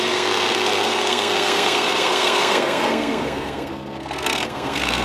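County four-wheel-drive tractor's Ford diesel engine running steadily as it works a flat-lift cultivator across the field. About two and a half seconds in, the sound shifts lower and deeper.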